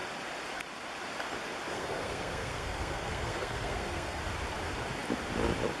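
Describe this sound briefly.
Shallow creek water running over stones: a steady rushing.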